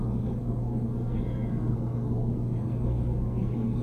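A Siamese-type cat meowing twice, faint through the window glass, about a second in and again near the end: it is begging for food. A steady low hum runs underneath.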